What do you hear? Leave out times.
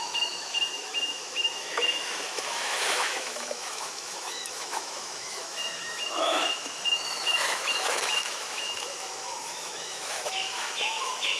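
Forest ambience: an insect's high, steady buzz starts and stops.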